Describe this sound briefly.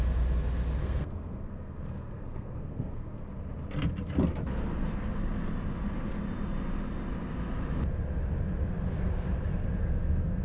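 Inside the cab of a Volvo FH540 truck on the move: its 13-litre six-cylinder diesel engine and the road noise make a steady low rumble.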